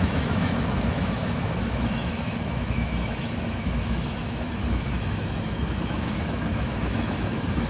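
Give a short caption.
Freight cars of a long mixed freight train rolling steadily past, a continuous rumble of steel wheels on the rails. The passing cars are covered hoppers, boxcars and tank cars.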